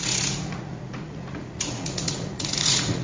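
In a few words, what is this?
ratchet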